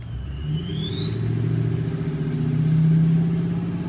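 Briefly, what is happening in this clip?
A 6.0 Powerstroke V8 turbodiesel accelerating, heard inside the truck's cab, with the turbo's high whistle rising along with the engine.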